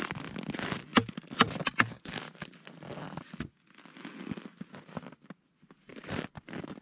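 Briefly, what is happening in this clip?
Crunching and scraping in snow.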